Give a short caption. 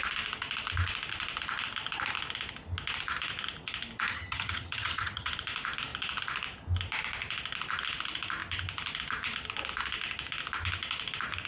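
Fast, continuous typing on a Pixelspace Shadow80 custom mechanical keyboard: a dense stream of rapid key clacks.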